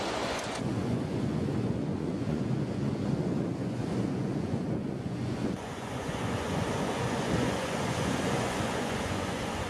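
Sea surf washing onto a sandy beach, with wind buffeting the microphone in a steady low rumble. The sound fades out near the end.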